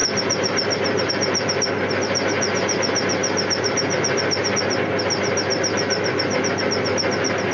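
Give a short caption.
Metal lathe parting off a turned bush, the parting tool squealing with a high, rapidly pulsing chatter over the steady run of the lathe.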